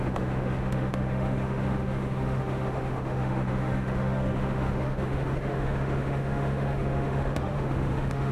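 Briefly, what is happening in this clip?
Yamaha MT-07 motorcycle's 689 cc parallel-twin engine running at a steady, unchanging pitch while the bike cruises at constant speed, with wind noise over the microphone.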